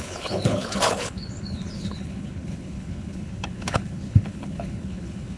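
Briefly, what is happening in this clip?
Egg yolks and sugar being beaten by hand with a whisk in a glass bowl.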